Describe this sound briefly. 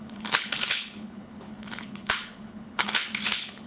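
Tokyo Marui Hi-Capa gas blowback airsoft pistol firing.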